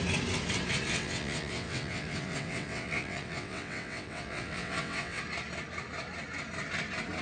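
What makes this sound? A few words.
diesel locomotive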